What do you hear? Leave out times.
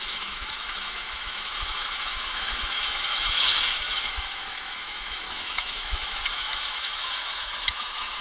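Off-road dirt bikes riding through a shallow river ford: engine noise mixed with splashing water, swelling and fading over and over as the bikes pass through.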